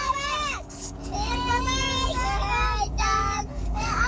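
A young girl singing loudly in long, held, wavering notes, with a steady low rumble of a car cabin underneath.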